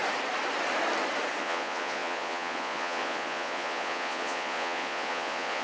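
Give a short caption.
Steady rushing noise with no clear pitch, like hiss or air noise, with a few faint clicks.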